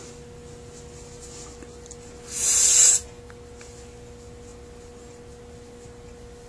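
One short, loud hiss about two and a half seconds in, lasting well under a second, like a burst of spray or air. A faint steady tone hums under it throughout.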